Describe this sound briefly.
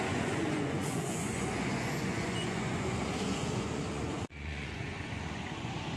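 Heavy road traffic with diesel trucks passing.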